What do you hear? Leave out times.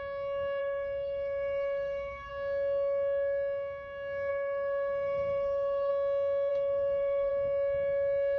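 Whelen Vortex R-4 Finback tornado siren sounding one steady, unchanging tone during its weekly test. The loudness dips briefly now and then as the rotating horn head turns away.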